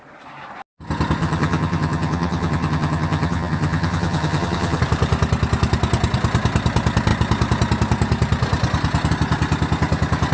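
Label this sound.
boat engine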